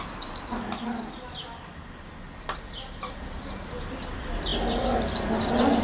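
Two puppies play-fighting over a toy: scuffling with scattered sharp clicks and short, high, falling squeaks, and a rougher stretch of noise a little after the middle.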